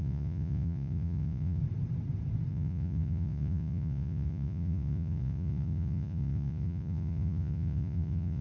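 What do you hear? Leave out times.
Airliner cabin noise in flight: a steady, loud low rumble of engines and rushing air heard from inside the passenger cabin.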